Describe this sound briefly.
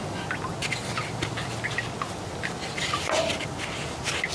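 Scattered small clicks and clinks of hand tools and metal parts as a diesel tractor's fuel filter housing is taken apart, with liquid dripping now and then.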